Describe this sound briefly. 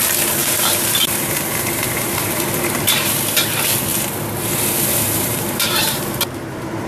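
Shredded cabbage and carrot sizzling as they are stir-fried in a carbon-steel wok, the metal spatula scraping and clinking against the wok.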